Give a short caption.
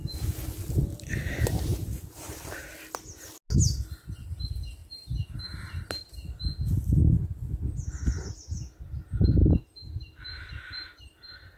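Woodland birds calling, with short high chirps and call phrases scattered through, over intermittent low rumbling on the microphone and a few sharp clicks.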